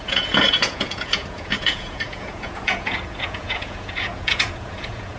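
Brass compression fitting and copper pipe being handled and offered up to a valve, giving light, irregular metallic clicks and taps.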